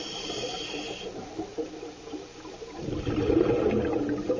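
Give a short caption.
Scuba regulator breathing underwater: a brief hissing inhale.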